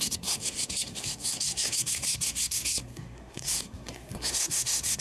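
600-grit sandpaper on a flat stick rubbed in quick back-and-forth strokes over the wooden top of a cuckoo clock bellows, smoothing off leftover paper and glue. The strokes stop for about a second roughly three seconds in, then start again.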